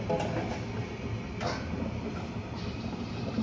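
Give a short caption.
High-output gas wok burner running with a steady rushing noise under a carbon-steel wok.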